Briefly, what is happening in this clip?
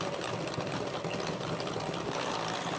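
Cordless KitchenAid electric hand mixer running steadily at a raised speed, its beaters working an egg into creamed butter and sugar for cookie dough in a glass bowl.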